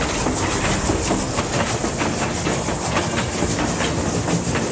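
Train running along the track: a steady rumble with the clickety-clack of wheels rattling over the rails, laid on as the sound of a moving steam locomotive.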